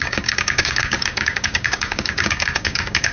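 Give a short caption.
Typing on a Mekanisk Klippe mechanical keyboard with Salmon Alps switches, PBT dye-sub keycaps and a stainless steel plate: a dense, continuous clatter of key presses.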